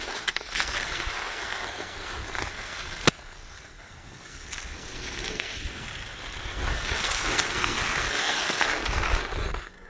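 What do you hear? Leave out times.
Cross-country skate skis hissing and scraping over snow, swelling in two long glides, with wind rumbling on the microphone.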